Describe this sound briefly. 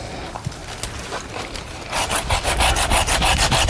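Hand pruning saw cutting epicormic shoots off an oak trunk.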